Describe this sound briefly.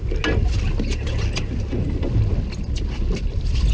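Steady low wind rumble on the microphone.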